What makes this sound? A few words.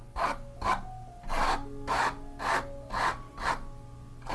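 palette knife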